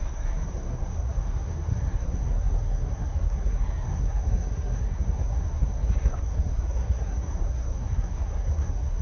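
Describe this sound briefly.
Outdoor ambience: insects giving a steady, high, unbroken buzz over a constant low rumble of wind on the microphone.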